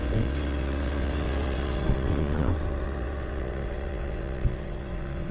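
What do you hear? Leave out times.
Small portable generator's engine running at a steady speed, a constant even hum.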